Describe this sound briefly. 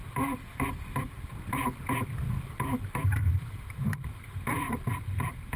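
Dufour 45e racing yacht under way: wind buffeting and water rushing past the hull, with scattered knocks and clicks from the deck gear.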